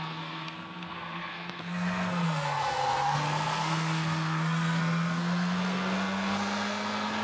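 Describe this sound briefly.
Peugeot 306 engine being driven hard, its pitch rising and falling over and over as the driver accelerates, lifts and changes gear through tight corners.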